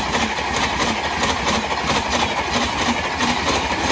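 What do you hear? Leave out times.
Passenger coaches of an Indian Railways express train passing close by at high speed, the wheels beating a fast, even clickety-clack over the rail joints.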